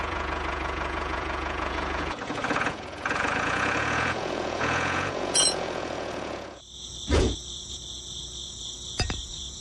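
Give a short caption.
Crickets chirping steadily.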